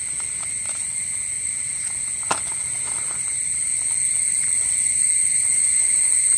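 Steady insect chorus, a continuous high whine with a lower steady tone beneath it, growing slightly louder. A few faint clicks, one sharper about two seconds in.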